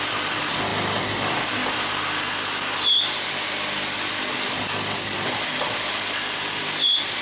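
A German 1988 cam-controlled automatic bar lathe running, its form tools turning wooden beads from a wooden bar: a steady hiss of cutting. A short high-pitched squeak comes about every four seconds, twice.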